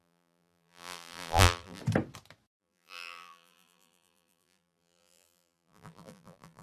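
A loud thump about a second in, followed near the end by a fast run of clicks from typing on a laptop keyboard.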